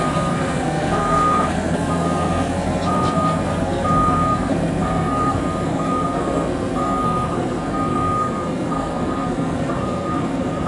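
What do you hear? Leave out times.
Heavy diesel dump trucks running.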